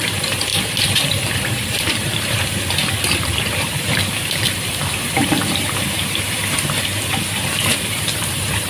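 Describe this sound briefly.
Corn fritters deep-frying in hot oil in a wok: a steady sizzle with small crackling pops, the foam having died down as the fritters turn golden and near done. Metal tongs and a skimmer click against the pan now and then.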